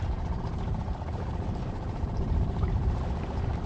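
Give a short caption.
Fishing kayak under way on open sea: a steady rumble of wind on the microphone and water washing past the hull, with a faint steady hum underneath.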